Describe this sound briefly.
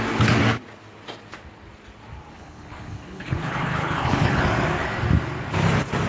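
A motor vehicle engine running nearby, louder in two stretches that stop suddenly, with scattered metallic clicks from engine crankcase parts being handled.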